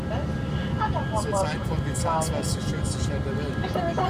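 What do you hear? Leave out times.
Steady low drone of an airliner cabin in flight: engine and airflow noise, even in level throughout.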